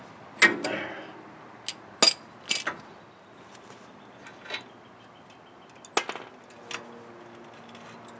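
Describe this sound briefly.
Scattered metallic clinks and taps of steel bolts and hand tools against a truck's brake caliper as it is unbolted, a couple of them ringing briefly.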